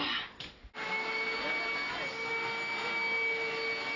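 A vacuum machine switches on about a second in and runs steadily with a high motor whine, used to suck up water from a flooded floor.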